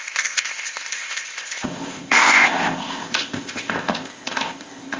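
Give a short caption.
HP OfficeJet Pro 8210 inkjet printer printing its alignment page.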